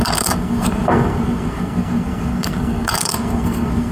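Poker chips clicking together in short clusters as a player handles them at the table, once just after the start and again around three seconds in, over a faint steady low hum.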